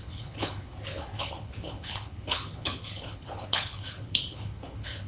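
Close-up chewing of soft steamed vegetable momos: irregular wet mouth clicks and smacks, with sharper ones just after the start, about half a second in and about three and a half seconds in.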